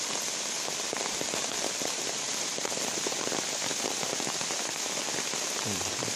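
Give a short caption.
Light rain falling: a steady patter of drops, with many small ticks as they strike nearby surfaces.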